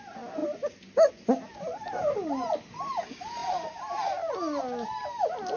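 A litter of puppies whining and whimpering together, many high cries rising and falling and overlapping, with a couple of sharp knocks about half a second in.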